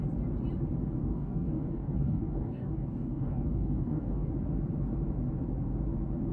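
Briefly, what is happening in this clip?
Steady cabin noise of a Boeing 757-300 in flight, heard at a window seat: an unbroken drone of airflow and engines, heaviest in the low end.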